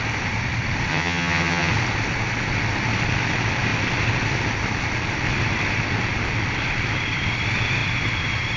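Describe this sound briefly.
Steady rush of wind over the microphone of a helmet camera on a tandem bicycle descending fast, with a low rumble underneath.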